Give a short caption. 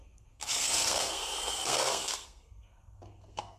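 Cordless drill running in a series of trigger bursts while drilling mounting holes in a motorcycle's rear rack.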